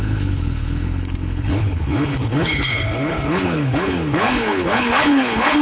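Motorcycle engine running steadily, then revved over and over from about two seconds in, its pitch rising and falling about twice a second.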